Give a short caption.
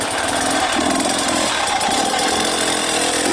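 Enduro dirt bike engine revving up and down in repeated throttle blips as it picks its way over logs and a pile of tires.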